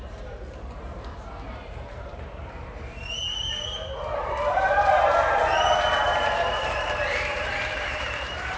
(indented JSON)
{
  "title": "Kortenbos, Centrum, Nederland - Newlyweds drive off.",
  "date": "2012-06-08 14:00:00",
  "description": "Wedding in the Theresia van Ávila church - Friends and family of the newlyweds are waiting outside. The couple comes out of the church and get into a decorated Beetle and drive off.\nZoom H2 recorder with SP-TFB-2 binaural microphones.",
  "latitude": "52.08",
  "longitude": "4.31",
  "altitude": "8",
  "timezone": "Europe/Amsterdam"
}